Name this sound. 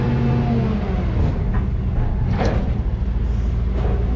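lorry engine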